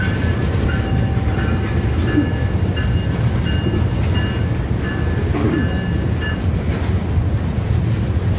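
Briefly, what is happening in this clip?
Loaded tank cars of a CSX freight train rolling slowly past, with a steady low rumble of cars and wheels on the rail.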